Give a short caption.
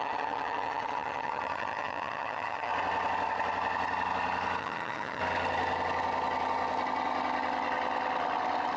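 Cold start of a 2022 Cadillac Escalade's 6.2-litre V8 through a Corsa Sport cat-back exhaust: a brief crank.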